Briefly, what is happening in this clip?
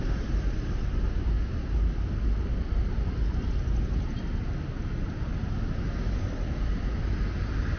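City street traffic noise.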